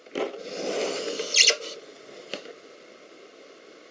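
Handling noise as a kitchen scale and a heavy metal part are shifted into place: a click, then about a second of scraping rub on the work surface that ends in a short, sharp squeak. A faint tick follows.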